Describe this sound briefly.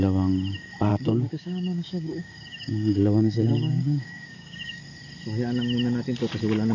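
Crickets chirping in a steady repeating rhythm.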